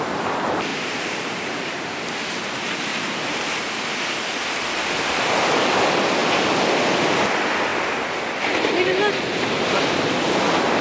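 Ocean surf breaking and washing up the sand, a steady rush that swells louder about halfway through and again near the end.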